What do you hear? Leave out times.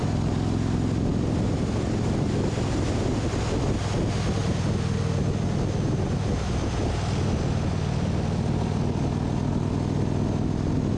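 Vehicle engine running steadily on the move, with road and wind noise; the engine note shifts up and down a few times.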